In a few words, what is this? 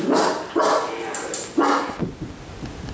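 dog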